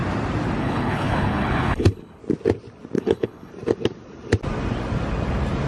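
Wind rumbling on the microphone over outdoor street noise, broken in the middle by about two and a half seconds of sharp, irregular clicks and knocks over near quiet.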